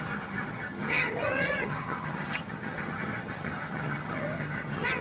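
Domestic cats mating, one cat giving a drawn-out, wavering yowl about a second in and a shorter call near the end.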